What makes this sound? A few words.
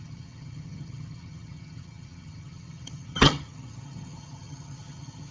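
dog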